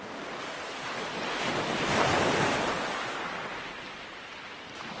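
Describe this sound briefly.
Ocean surf.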